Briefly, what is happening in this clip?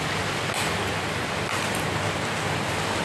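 Metal spoon and fork tossing a leafy salad in a plastic bowl: soft rustling of the leaves with about six scattered sharp clicks as the utensils knock together and against the bowl.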